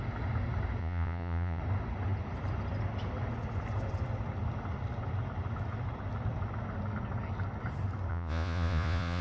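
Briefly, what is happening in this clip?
Steady outdoor rumble of distant vehicles, with wind on the microphone.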